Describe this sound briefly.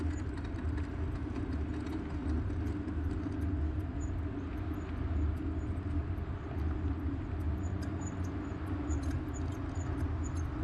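Steady low rumble of a bike under way: wind and road noise.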